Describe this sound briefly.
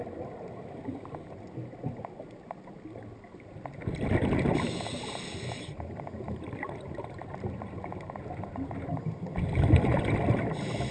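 A scuba diver breathing through a regulator underwater.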